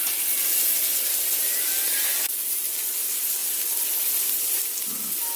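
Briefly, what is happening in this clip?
Hot sauced chicken wings sizzling on a foil-lined baking tray just out of the oven.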